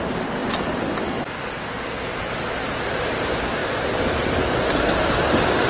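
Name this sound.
streetcar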